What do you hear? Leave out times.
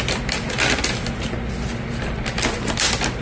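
Irregular light clicks and taps of small hard objects being handled on a work surface.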